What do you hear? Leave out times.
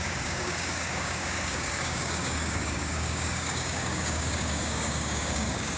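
Eschlböck Biber 84 wood chipper, with its tractor, running steadily under load as it chips wood and blows the chips out through its spout: a loud, even rush of chipping and blowing over a low engine hum, with a thin high whine.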